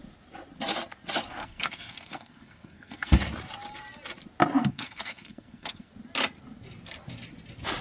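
Irregular light clicks and knocks, with a heavier thump about a third of the way in.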